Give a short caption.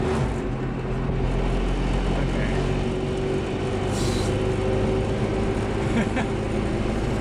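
Piaggio Vespacar P2's two-stroke single-cylinder engine running as the three-wheeler drives along, heard from inside the cab.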